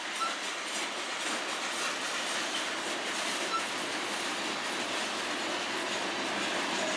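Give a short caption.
Freight train of covered hopper cars rolling past close by.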